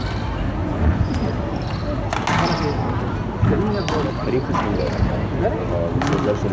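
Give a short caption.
Squash ball struck by rackets and hitting the walls of a glass court during a rally.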